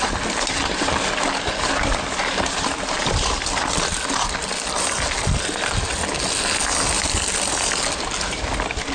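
Scott Spark 960 full-suspension mountain bike riding down a dirt singletrack: tyres rolling over dirt and dry leaves, with frequent short knocks and rattles from the bike over bumps.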